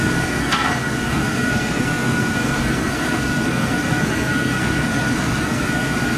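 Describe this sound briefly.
Steady whir of IMAX 70mm projection-booth machinery and ventilation fans, with two thin high tones held throughout.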